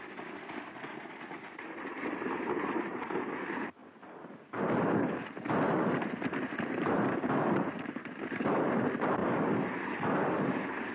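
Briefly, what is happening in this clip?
Gunfire on an early-1930s film soundtrack.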